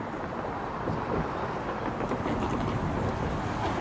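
Road traffic passing close by: a steady rush of tyre and engine noise, with wind noise on the microphone.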